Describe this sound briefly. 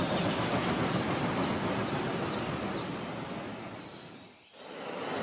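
Train passing on rails: steady rolling and rumbling wheel noise with many short, high wheel squeals.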